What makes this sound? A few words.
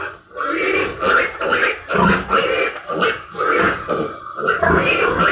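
piglet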